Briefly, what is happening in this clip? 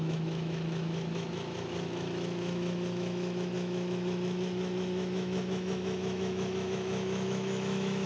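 Light pro stock pulling tractor's 466 cubic inch turbocharged diesel engine held at full throttle under load as it drags a weight-transfer sled.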